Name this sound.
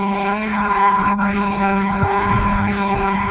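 RC car engine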